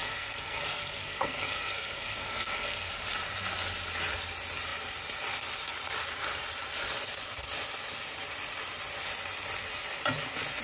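Bamboo shoot, chicken and saluyot leaves sizzling in a wok while a wooden spatula stirs them. A few sharp knocks of the spatula against the pan come through, the loudest about nine and a half seconds in.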